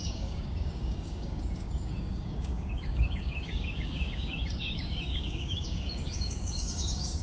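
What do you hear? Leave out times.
Birds singing and calling, with repeated rapid trills and chirps, over a steady low rumble of outdoor ambience.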